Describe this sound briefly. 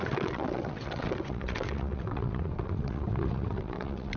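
Rustling and light knocks of full-body goose decoys and their stakes being handled and carried over sand, over a low wind rumble on the microphone.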